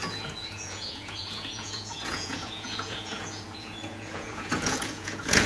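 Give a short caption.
Caged European goldfinches fluttering and calling now and then over a steady low hum, with scattered short knocks.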